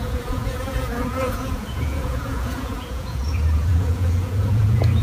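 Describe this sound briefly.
Honeybees from an open top-bar hive buzzing faintly.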